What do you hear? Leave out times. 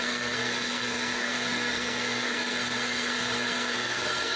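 858D hot air gun's fan blowing steadily with a low hum, running on in cool-down mode after the handpiece is set in its cradle while the heating element's temperature falls.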